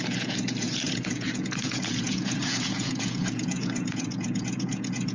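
Light handling of small clock parts and paper parts packets in a cardboard box: a few faint clicks and rustles over a steady low hum.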